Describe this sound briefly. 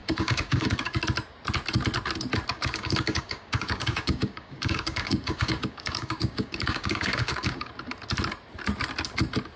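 Mechanical keyboard being typed on fast and without a break, a dense run of key clicks and clacks with a few brief pauses, played as a switch sound test.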